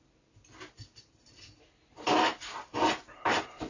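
Gritty top-dressing soil being scooped and spread over a bonsai pot: a few faint rustles, then about four rasping scrapes in the second half.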